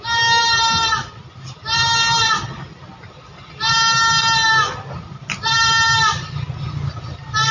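A farm animal bleating five times in a row, each call under a second long.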